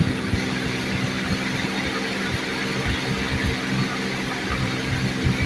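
A steady low hum, even in pitch, with a few soft taps near the start and again near the end.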